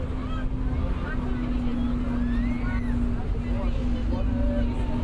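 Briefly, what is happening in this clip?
Busy street and outdoor-market ambience.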